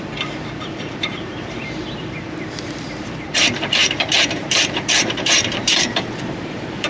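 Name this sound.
ratchet wrench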